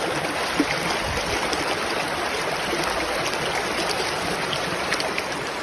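Water of a small, shallow rocky brook running over stones in a riffle, a steady babble.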